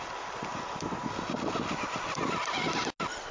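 Small electric RC rock crawler driving over dirt and stones, with a faint steady whine and scattered clicks. A few short honk-like calls come in the middle. The sound drops out briefly near the end.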